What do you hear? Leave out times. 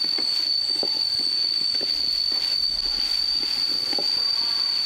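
A steady, shrill high-pitched drone holds at one pitch throughout, with scattered light clicks and knocks beneath it.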